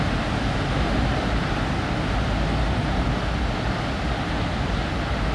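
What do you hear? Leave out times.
Steady rumble and wash of heavy ocean surf breaking on a rocky shore, with wind buffeting the microphone.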